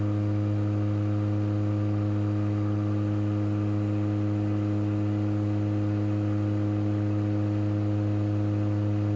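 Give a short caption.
A Fairchild Metroliner's Garrett TPE331 turboprop and propeller running steadily in flight, heard from inside the aircraft.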